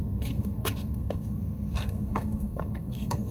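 Fishing rod being handled: a string of sharp clicks and taps, about eight over four seconds, over a steady low rumble.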